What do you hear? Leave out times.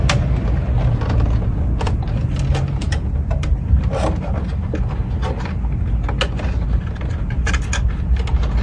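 Light, irregular clicks and taps of hands handling and fitting the plastic sprinkler controller and its enclosure, over a steady low background hum.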